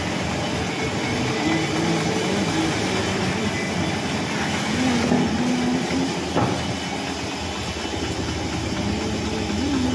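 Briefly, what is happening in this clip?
A steady mechanical drone of running machinery, with faint wavering tones through it.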